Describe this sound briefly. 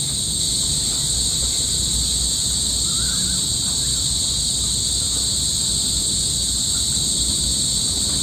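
Steady chorus of crickets and other insects, several unbroken shrill high tones layered together, with a few short faint bird chirps scattered through and a low rumble beneath.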